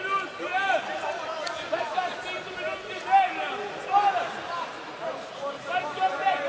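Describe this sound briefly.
Several people shouting in an indoor sports arena, raised high-pitched calls one over another above the crowd's murmur.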